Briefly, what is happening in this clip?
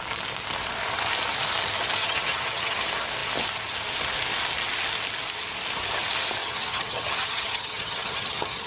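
Diced tomatoes sizzling in hot oil as they hit a wok of fried chicken and onions, stirred and scraped with a wooden spatula.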